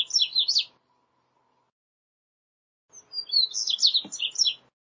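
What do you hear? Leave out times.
Double-collared seedeater singing.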